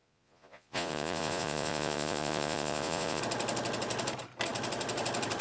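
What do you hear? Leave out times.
Domestic electric sewing machine stitching a zip seam at speed.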